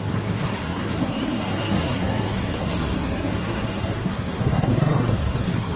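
Steady outdoor background noise, a low rumble with hiss, swelling briefly about four and a half seconds in.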